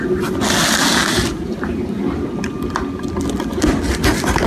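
Packing tape on a cardboard box being slit and torn open: a scratchy hiss about half a second in, lasting about a second, then light rustles and clicks of cardboard and one sharp knock near four seconds in.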